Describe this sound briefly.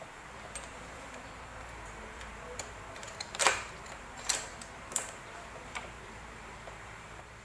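Sparse, irregular metallic clicks and clinks of hand tools working on a Yamaha Jupiter Z motorcycle engine's cylinder head during disassembly.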